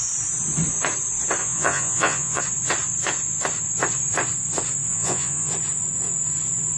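Kitchen knife slicing a tomato on a wooden cutting board: a run of light taps, about three a second, as the blade meets the board with each slice. A faint steady high whine runs underneath.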